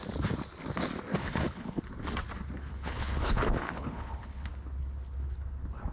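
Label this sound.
footsteps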